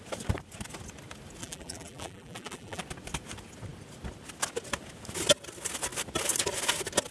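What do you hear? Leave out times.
Scattered light clicks, taps and knocks of metal case parts and a screwdriver being handled as a bench power supply's case, handle and back panel are fitted back on.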